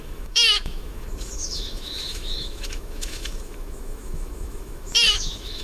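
American pika giving two short, sharp calls about four and a half seconds apart, with fainter high chirps between them and a steady low rumble of background noise.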